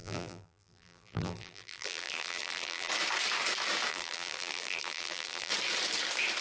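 Plastic shaker cup being shaken hard to mix energy drink powder with water, a rapid, even rattle that starts about two seconds in after a few brief handling sounds.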